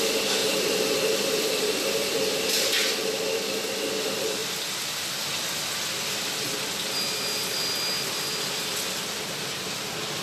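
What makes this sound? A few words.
frying fish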